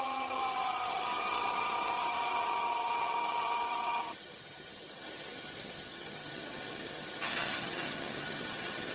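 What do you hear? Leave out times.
Pneumatic valve grinder grinding an exhaust valve.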